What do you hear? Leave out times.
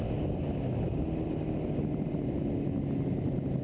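Honda CBR1100XX Blackbird's inline-four engine under way, heard from on board with heavy wind noise over the microphone.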